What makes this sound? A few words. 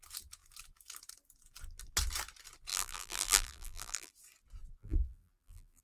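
card pack wrapper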